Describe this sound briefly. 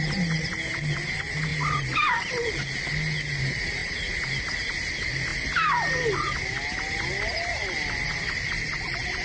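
A lone lion cub calling for its pride.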